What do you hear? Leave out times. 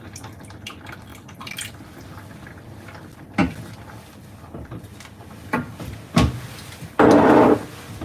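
Wooden spatula stirring curry udon in a metal saucepan, liquid sloshing.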